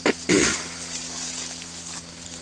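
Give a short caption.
Footsteps through dry leaf litter.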